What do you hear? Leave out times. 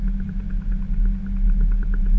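Steady low rumble and hum inside an Airbus A320 cockpit, its engines running at low power with no spool-up.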